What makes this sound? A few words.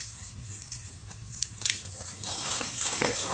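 rustling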